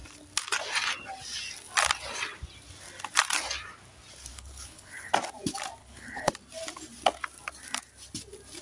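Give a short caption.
Dry sand-cement chunks crushed and crumbled between bare hands: gritty crunching and many sharp crackles, with the hiss of loose sand and dust pouring back into a plastic basin.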